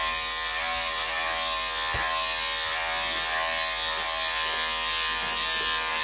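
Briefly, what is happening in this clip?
Wahl cordless electric pet clippers running with a steady buzz as they shave off a longhaired Persian cat's coat.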